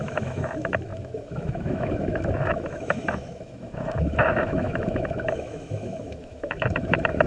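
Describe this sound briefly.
Scuba diver breathing through a regulator, recorded underwater.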